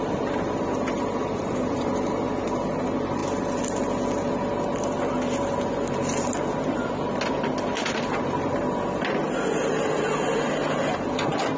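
JCB 3DX backhoe loader's diesel engine running steadily under load as the backhoe digs, swings and dumps soil. A few sharp knocks come about eight seconds in and once more near the end.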